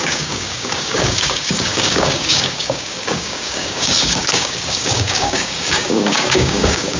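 A puppy scrabbling and rolling inside a torn cardboard box: irregular scraping, rustling and crumpling of cardboard, with one louder thump near the end.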